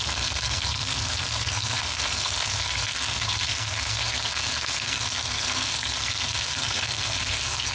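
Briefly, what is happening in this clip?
Flour-coated chicken wings deep-frying in hot oil in a metal pot: a steady, crackling sizzle that does not let up.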